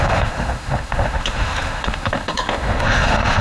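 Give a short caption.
Water splashing at a kayak's side as a large fish is lowered into the water on a line, in several short bursts. Scattered clicks and knocks from handling the line and gear on the kayak.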